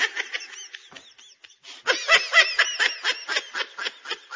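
A person laughing in quick, high-pitched bursts, in two bouts: the first trails off, and a second, louder one starts about two seconds in.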